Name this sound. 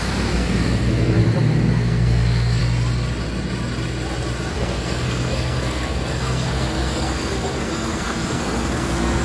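pickup truck engine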